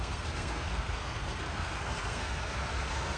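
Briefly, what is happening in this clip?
Open-top safari canter driving along, a steady rumble of engine and road noise.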